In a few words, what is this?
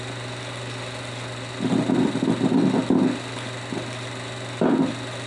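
film projector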